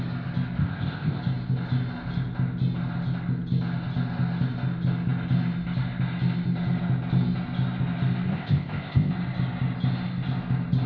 鹿港天后宮, 彰化縣 - In the square
In the square of the temple, True and false firecrackers sound
Lukang Township, Changhua County, Taiwan, 15 February 2017